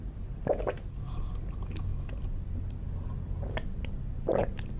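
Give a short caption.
Close-miked bubble tea eating sounds: plastic straws stirring and knocking in round plastic cups, sips through the straw, and chewing of tapioca pearls and popping boba. The sound is a run of small clicks, with about seven sharp, loud clicks scattered through it.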